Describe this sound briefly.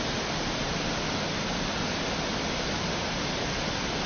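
Sengataki waterfall plunging into its pool.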